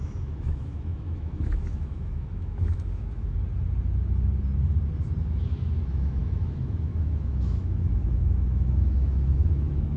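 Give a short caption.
Low, steady rumble of a car driving.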